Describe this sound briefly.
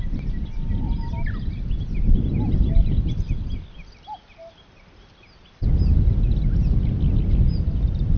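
Small birds singing, with many short repeated chirps and trills, over wind rumbling on the microphone.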